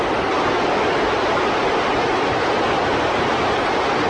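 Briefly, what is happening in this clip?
Gilmour Space 110 kN hybrid rocket engine firing in a static test: a loud, steady rush of exhaust noise that holds an even level.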